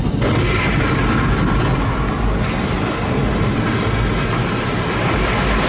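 A large explosion: a sudden blast about half a second in, followed by continuous heavy rumbling as the blast cloud billows up.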